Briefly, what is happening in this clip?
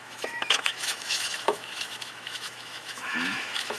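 Irregular metallic clicks and rubbing from a wrench and gloved hands working the last mounting nut off a car's starter motor.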